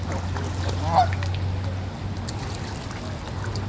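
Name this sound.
goose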